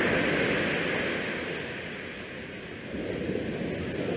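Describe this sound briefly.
Outdoor shoreline ambience.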